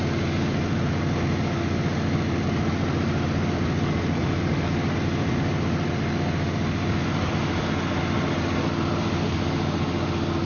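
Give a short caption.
Diesel engine of a new John Deere 5075E tractor running steadily, heard from the driver's seat, with a steady low engine hum throughout.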